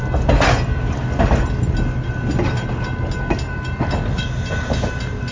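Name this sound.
train cars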